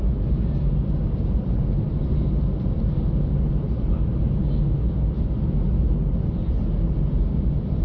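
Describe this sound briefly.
Airbus A320-211 taxiing with its CFM56-5A1 turbofan engines running, heard from inside the cabin as a steady low rumble.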